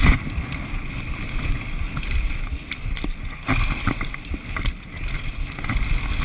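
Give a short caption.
Downhill mountain bike rolling fast down a dry dirt trail: a steady rumble of tyres and wind on the microphone, with scattered knocks and rattles from the bike over bumps.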